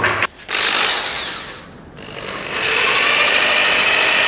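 Corded power drill driving a paddle mixer through two-part epoxy floor coating in a plastic bucket. It spins up about two seconds in and then runs steadily with a high whine, after a knock and some handling noise at the start.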